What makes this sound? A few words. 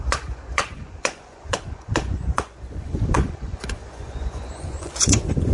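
wood chopping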